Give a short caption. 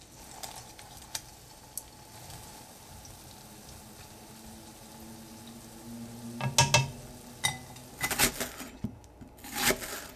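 A santoku knife chops Japanese leek on a cutting board in a run of sharp, uneven strokes.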